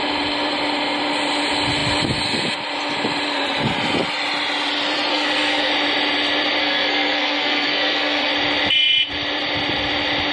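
R/C model Volvo EC480DL excavator's motors whirring steadily with a constant hum as it swings its boom and moves its bucket, with a few light clicks and a brief break about eight and a half seconds in.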